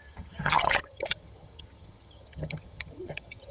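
A swimmer jumps from a rock ledge into a cave pool and hits the water with a loud splash about half a second in, followed by water sloshing and gurgling around the camera.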